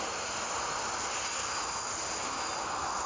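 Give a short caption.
Rolls-Royce Trent 700 turbofans of an Airbus A330-200 at takeoff thrust during the takeoff roll. A steady, loud roar with a thin high whine over it.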